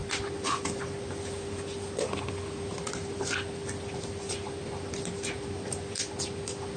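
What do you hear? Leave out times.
Slime being handled and mixed by hand: scattered sticky clicks and small pops, busier a few times, over a steady faint hum.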